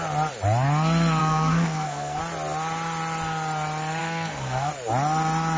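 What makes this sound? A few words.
chainsaw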